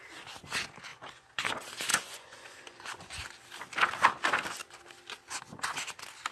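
Pages of a book being turned and handled: irregular paper rustles, brushes and scrapes.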